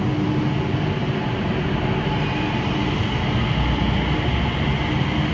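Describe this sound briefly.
Changi Airport Skytrain, a rubber-tyred automated people mover, running along its elevated guideway.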